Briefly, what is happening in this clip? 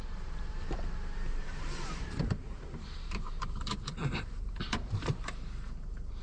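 2023 Subaru BRZ's 2.4-litre flat-four engine running, heard from inside the cabin.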